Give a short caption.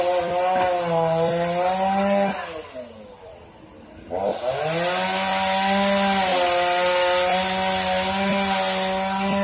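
Chainsaw running at high speed under load, its pitch wavering as it cuts.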